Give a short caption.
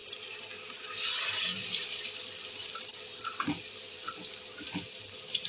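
Besan-battered fish pieces deep-frying in a pan of hot oil, a steady sizzle with constant small crackles.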